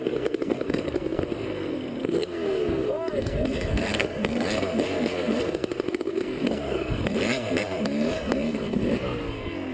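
Dirt bike engine revving up and down in short bursts of throttle at low speed, as the bike is worked along a steep, narrow ridge trail.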